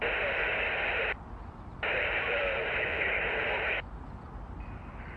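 Radio scanner giving two bursts of static hiss, about one second and then about two seconds long, each switching on and off abruptly.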